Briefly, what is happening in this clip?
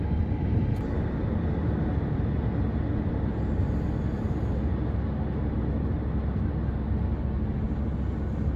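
Steady low rumble of a taxi driving at speed, heard from inside the cabin: tyre and engine noise.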